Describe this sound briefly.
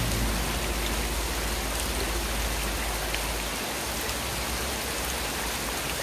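Steady rain falling on a wet concrete courtyard, a continuous even hiss.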